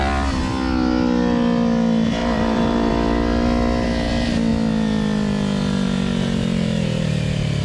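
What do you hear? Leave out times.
Kawasaki Ninja 400's parallel-twin engine running on track, heard from on the bike.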